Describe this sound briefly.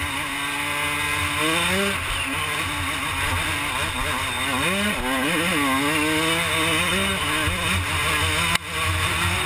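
Dirt bike engine revving up and down as the rider accelerates, shifts and backs off, with wind rushing over a helmet-mounted microphone.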